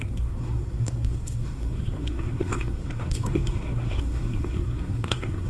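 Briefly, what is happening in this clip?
Mouth sounds of a person chewing a mouthful of creamy pepper jack mac and cheese: faint, irregular soft wet clicks and smacks.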